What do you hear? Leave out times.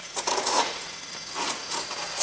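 Hand-work handling noise on an aircraft wing skin.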